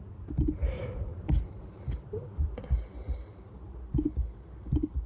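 A few separate sharp computer mouse clicks, the loudest about one and a half seconds in.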